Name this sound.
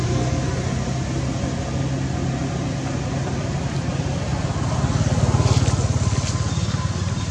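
engine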